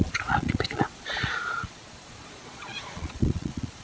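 A smoker taking a short, breathy drag on a cigarette about half a second in, then exhaling the smoke near the end, the breath buffeting the microphone in soft low rumbles. Small mouth clicks come early on.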